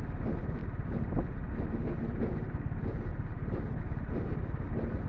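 A motor vehicle running steadily, its engine and road noise heard from on board as it travels along a dirt road.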